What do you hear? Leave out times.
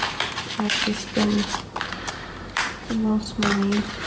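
Paper banknotes and plastic cash envelopes being handled: crinkling and rustling, with many sharp clicks and taps throughout. A few brief murmured voice sounds come in between.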